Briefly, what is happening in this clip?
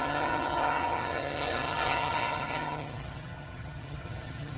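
Train horn sounding the grade-crossing pattern: two long blasts, one short and a final long one, over the steady low rumble of a passing train.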